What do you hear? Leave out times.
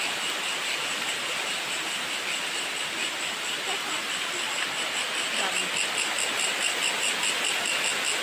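A waterfall rushing steadily, an even hiss of falling water.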